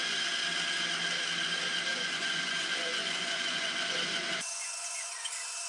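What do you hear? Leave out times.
Bandsaw running and cutting a curve through a thick block of wood.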